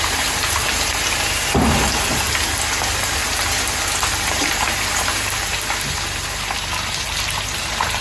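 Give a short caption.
Prawn spring rolls deep-frying in hot oil over medium heat: a steady sizzling crackle.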